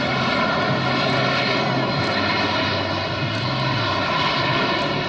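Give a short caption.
Boeing 747-400 jumbo jet's four jet engines on the landing roll.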